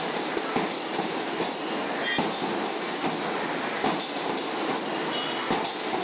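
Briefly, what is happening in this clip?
School marching band (band melam) playing, heard as a loud, dense and steady clatter of drums and cymbals.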